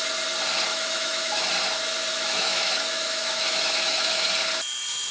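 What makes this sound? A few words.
drill press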